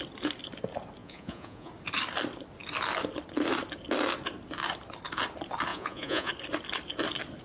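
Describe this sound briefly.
Close-miked chewing of soft food in a creamy sauce, with many short wet mouth clicks and smacks.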